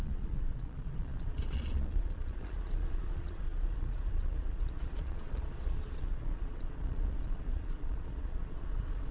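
A car driving on a road: steady low rumble of engine and tyre noise.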